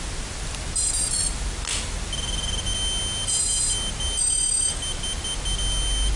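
A click as the quadcopter's battery plug is connected, then the quadcopter's buzzer sounds a high tone that breaks into short, evenly spaced beeps near the end. The buzzer is signalling that the receiver cannot find the radio's signal.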